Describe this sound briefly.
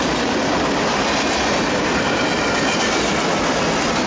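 Freight train's boxcars rolling past close by, a loud, steady rolling noise of steel wheels on the rails.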